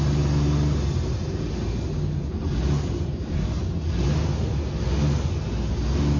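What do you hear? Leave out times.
A WWII DUKW amphibious truck's GMC straight-six petrol engine running loud under way, heard from the open cab, its revs rising and falling as it is driven.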